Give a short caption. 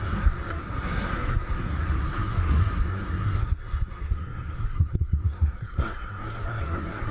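2009 Yamaha YZ125's two-stroke single-cylinder engine being ridden hard, its pitch climbing and dropping again and again as the throttle is opened and closed.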